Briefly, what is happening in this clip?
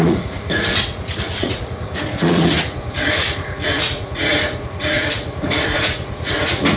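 Stick (arc) welding: short scratchy crackles and knocks as the rod is struck against the steel.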